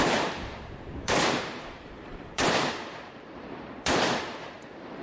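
Four rifle shots from a Ruger American Predator bolt-action rifle chambered in .223, spaced about a second to a second and a half apart. Each shot has a long fading echo.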